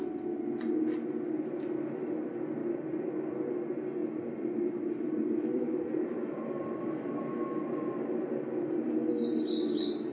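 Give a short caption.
Recorded sounds played back over studio speakers from a pad-and-fader controller: a steady low rumble throughout.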